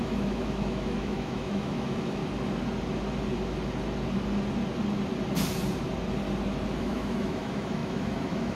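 Steady low machine hum from equipment running in the room, with a brief soft hiss about five seconds in.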